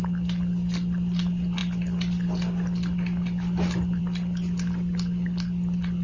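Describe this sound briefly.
Jindo puppies lapping water from plastic bowls: many small wet clicks and slurps, over a steady low hum.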